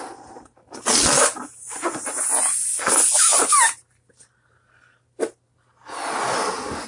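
Breaths blown into a 12-inch latex heart balloon to inflate it, in several puffs with pauses between. There is a short rubbery squeak from the stretched latex near the middle, and a small click later.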